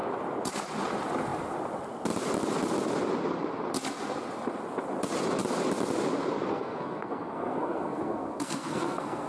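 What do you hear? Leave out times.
Mass fireworks going off all around.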